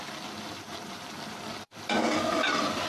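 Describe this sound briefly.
Potatoes and beaten eggs sizzling faintly in a pan, stirred and scraped slowly with a spoon.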